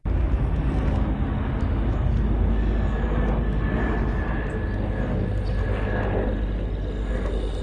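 Small-scale model tram running on the diorama's track: a steady rumble of motor and wheels with a faint high motor whine. It starts abruptly after a brief gap just after the start.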